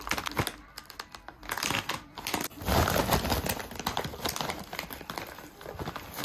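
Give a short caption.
Foil-lined plastic snack bag crinkling as it is handled and torn open by hand.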